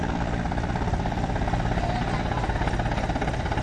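Mi-17-type twin-turbine transport helicopter coming in low to land, its main rotor giving a loud, steady, rapid blade chop over the turbine noise.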